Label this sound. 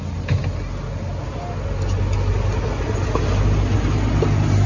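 wooden spoon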